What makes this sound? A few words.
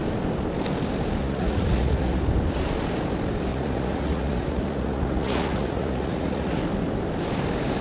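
river water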